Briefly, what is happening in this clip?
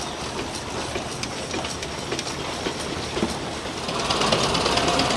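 Steam traction engine running, its exhaust chuffs and working parts making a busy, uneven clatter.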